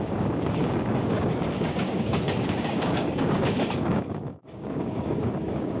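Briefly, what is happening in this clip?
Three-phase MEMU electric train running at speed, heard from on board: a steady rumble of wheels on rail with clickety-clack over joints and points.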